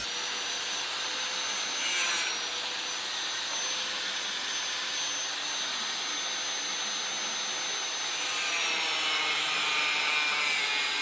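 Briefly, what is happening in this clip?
Makita angle grinder with a cut-off disc cutting into a steel plate. Its high motor whine sags in pitch several times as the disc bites into the cut and recovers as the load eases.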